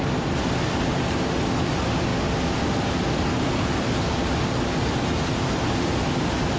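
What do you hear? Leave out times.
A combine harvester and a grain-cart tractor running steadily in a corn field while the combine's unloading auger fills the cart, heard as a constant loud machinery noise.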